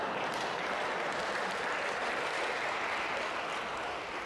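Audience applauding; the clapping holds steady, then dies away near the end.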